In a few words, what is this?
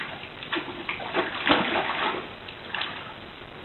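water splashing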